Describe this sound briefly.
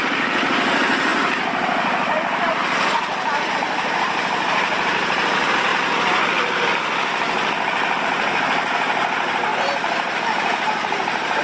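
Procession crowd: many voices talking at once in a steady, dense murmur, over a constant droning hum.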